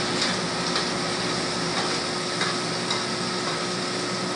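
Spaghetti and vegetables in soy sauce and stock sizzling in a hot pan as they are tossed with metal tongs. A steady, faint hiss runs under a few light clicks of the tongs against the pan.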